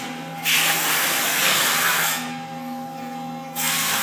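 Blowout preventer being function-tested, its rams closing on drill pipe: loud hissing in two spells, the first starting under a second in and the second near the end, over a steady machine hum.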